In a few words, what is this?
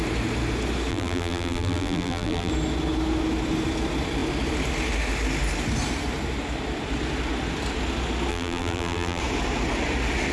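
tram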